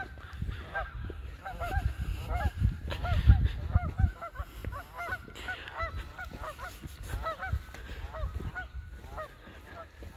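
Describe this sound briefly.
Bird calls repeated rapidly and almost without a break, with low thumps and rumble from footsteps and handling close to the microphone.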